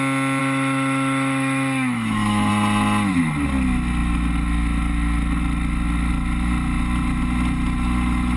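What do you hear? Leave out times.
Single-cylinder two-stroke gasoline engine (DLE 30) of an RC Beaver floatplane in flight, heard from on board.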